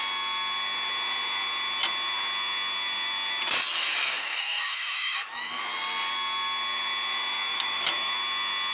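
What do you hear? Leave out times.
Homemade automatic band saw blade sharpener running.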